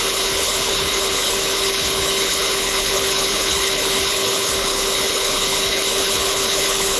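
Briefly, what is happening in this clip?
Electric hand mixer running at a steady speed, its beaters whisking four raw eggs in a glass bowl: an even motor hum with a steady whine.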